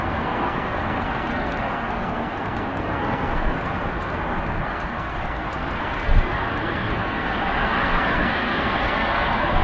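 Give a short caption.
Boeing 777 freighter's GE90 jet engines running at a distance.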